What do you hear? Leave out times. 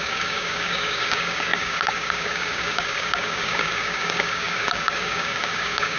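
Steady rain, heard as an even hiss, with single drops ticking sharply and irregularly on nearby surfaces, at times several in quick succession.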